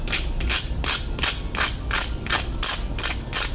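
Freshly fried sabudana and potato pakoras being tapped in the hand, a dry crunchy knock about three times a second. The sound shows how crisp their fried crust is.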